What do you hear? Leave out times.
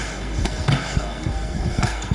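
Basketball bounced on a hardwood court floor.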